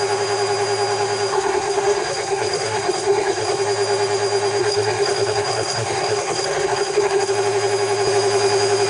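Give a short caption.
Electric mixer motor running steadily at one speed, a constant humming whine.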